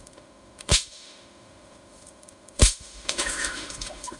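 Two sharp bangs from a small firework, about two seconds apart, the first trailed by a short hiss.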